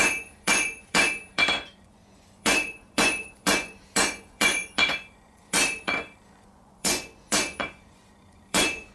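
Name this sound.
hammer on anvil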